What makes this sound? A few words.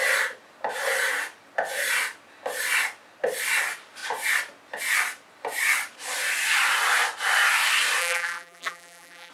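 wood scraper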